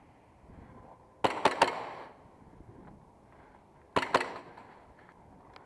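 Airsoft gun shots, ringing on in a large empty concrete hall. There is a quick run of three shots about a second in, then two more about four seconds in.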